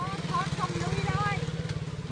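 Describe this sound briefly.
A small engine idling with a steady, rapid low putter, with people's voices over it.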